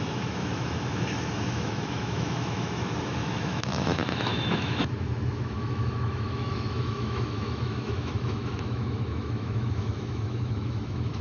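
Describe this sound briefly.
Heavy diesel engines of Sany SY365H hydraulic excavators running under load while digging, a steady low drone with a few sharp knocks.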